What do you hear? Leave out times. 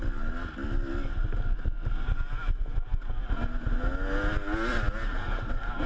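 Dirt bike engine, heard from a camera mounted on the bike, revving up and down again and again as the throttle is worked through a twisty trail, with a steady mechanical whine and rattle underneath.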